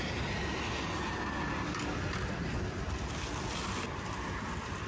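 Steady traffic and wind noise on a highway bridge, with a low rumble underneath. A couple of light clicks come about two and four seconds in.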